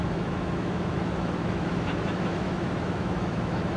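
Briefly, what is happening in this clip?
Steady drone of a ship's engine: a low, even hum with a higher overtone above it, over a constant wash of water and wind noise.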